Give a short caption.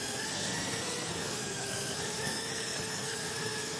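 A GEPRC Cine Pro 4K cinewhoop FPV drone's brushless motors and ducted propellers whine steadily in flight.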